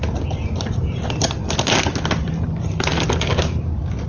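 Plastic shrimp bag crinkling as the shrimp are shaken out into a plastic tub, in a few short crackling bursts about one and a half seconds in and again at about three seconds.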